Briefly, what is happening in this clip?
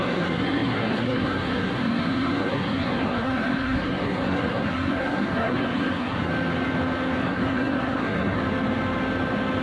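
Herz Planon automatic hot-air overlap welder running along a PVC tarpaulin seam: its hot-air blower gives a steady hiss with a steady motor whine.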